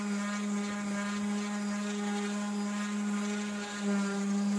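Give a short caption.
Power sanding on the polished steel of a railroad-track anvil.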